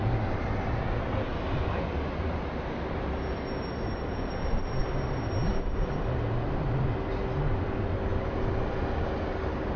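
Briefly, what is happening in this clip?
Jet engines of a large twin-engine airliner running on the runway.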